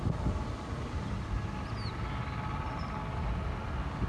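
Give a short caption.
Outdoor ambience: a steady low rumble with short, high chirps of small birds now and then.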